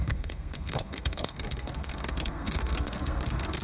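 Razor blade scraping a vignette sticker off the glass of a car windscreen: a rapid, irregular run of short scratches and clicks as the sticker is lifted away.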